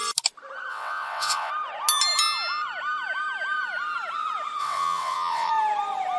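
Ambulance siren in a fast yelp, about four sweeps a second, with a slower wail over it that rises for about three seconds and then falls. The siren follows half a second of a fire-truck siren's steady falling tones. A few clicks and a short chime come about one and a half seconds in, and a different ambulance siren with a low steady drone takes over near the end.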